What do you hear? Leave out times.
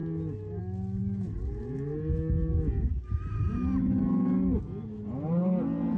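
A herd of cattle, cows and calves, mooing continuously, many calls overlapping one another at different pitches.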